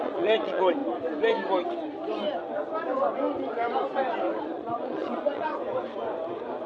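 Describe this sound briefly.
Chatter of many overlapping voices from players and seated spectators, with no single voice clear.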